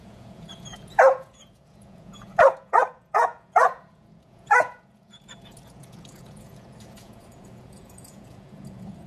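Black Labrador retriever barking at a gecko hidden in a woodpile: six short, sharp barks, one about a second in, then four in quick succession around two and a half to three and a half seconds in and a last one near five seconds.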